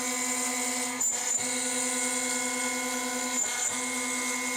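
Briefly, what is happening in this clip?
CNC router spindle running steadily while a tapered ballnose bit cuts an inlay pocket in walnut.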